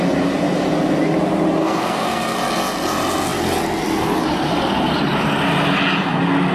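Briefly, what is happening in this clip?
A pack of street stock race cars running together on a short oval, several engines at once rising and falling in pitch as the cars lap in a tight group.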